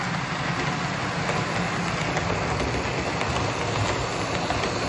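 Model railway train running steadily along the track and over a set of points, with a steady motor hum and faint clicking of wheels over rail joints. It runs through the points without stalling, a sign the points' electrical connection is now fixed.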